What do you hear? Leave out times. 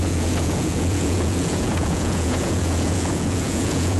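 Fishing boat's inboard engine running steadily at cruising speed with a deep, even drone, over the hiss and rush of the churning wake behind the stern.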